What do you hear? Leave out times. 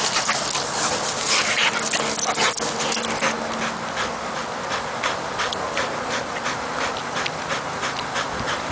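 An American Staffordshire Terrier panting quickly in an even rhythm, out of breath from rough play.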